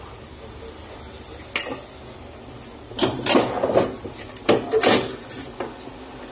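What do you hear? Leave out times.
A single sharp click.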